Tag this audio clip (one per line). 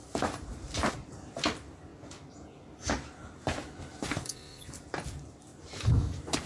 sound
walking